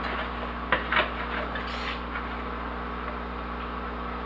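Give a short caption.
A few separate knocks and clinks of a ceramic plate against a cast-iron skillet as a cake is flipped out of the skillet onto the plate.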